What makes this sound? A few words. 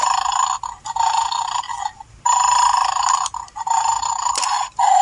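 toy dog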